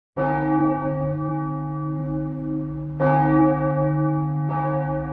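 Church bell tolling, struck three times, each stroke ringing on into the next.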